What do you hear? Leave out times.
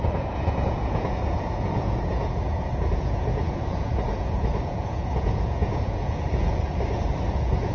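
A freight train of enclosed car carrier wagons rolls past at speed.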